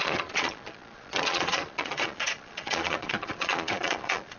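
Plastic automatic egg-turner trays of a Maticoopx incubator clattering and clacking as they are lifted out, in about five short spells of rattling.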